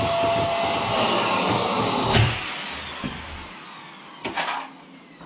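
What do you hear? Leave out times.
Electric air pump running steadily with a high whine, inflating an inflatable PVC boat seat.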